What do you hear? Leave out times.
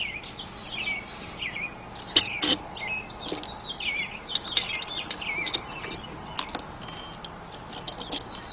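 Small birds chirping and singing over and over, with scattered sharp clicks and light knocks of metal sharpener parts being handled.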